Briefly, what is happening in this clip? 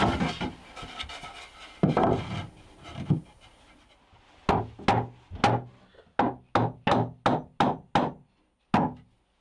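Cedar boards knocking and clattering against a wooden shelf frame as slats are laid and shifted into place, with wood rubbing on wood.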